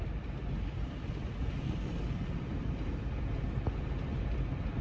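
Diesel engine of a Mercedes-Benz 1417 truck running under way, heard from inside the cab as a steady, heavy rumble mixed with road noise. The engine has just been overhauled.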